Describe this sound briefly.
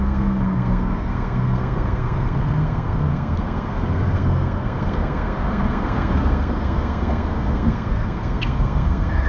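City street traffic: vehicles running and passing in a steady low rumble.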